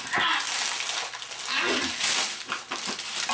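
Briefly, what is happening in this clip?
Crinkling and rustling of packaging being handled and torn into.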